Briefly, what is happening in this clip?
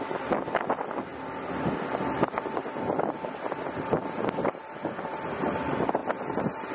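Wind buffeting the microphone over the steady running of a small boat's engine, with irregular short knocks.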